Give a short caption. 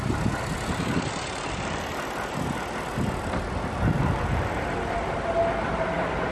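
Tama Monorail train running along its elevated guideway: a low, uneven rumble.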